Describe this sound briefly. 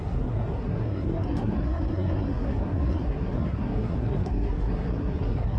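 Steady low rumble of road and engine noise heard inside a car's cabin while cruising on a highway.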